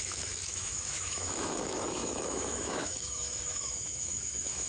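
A wet cast net is set down on a sack on the grass: a rustle of about a second and a half, ending in a soft thump about two and a half seconds in. A steady high insect drone runs underneath.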